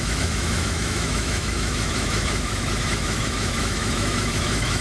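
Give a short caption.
A car engine running steadily at a constant speed.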